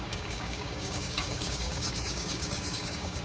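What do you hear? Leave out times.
Salt being sprinkled over a pot of pelau: a faint, even hiss.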